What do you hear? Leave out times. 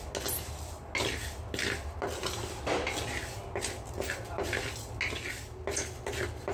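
Wooden spatula stirring and scraping dark-roasted rice grains around a dry non-stick pan.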